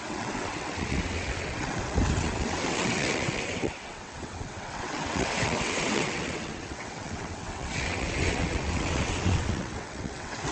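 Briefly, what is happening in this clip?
Small surf breaking and washing up the beach.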